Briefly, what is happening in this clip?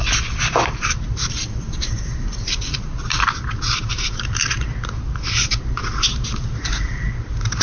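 Unboxing handling noises: a cardboard box being opened and a hard plastic AirPods case lifted out and handled, making irregular scrapes, rustles and sharp small clicks over a low steady hum.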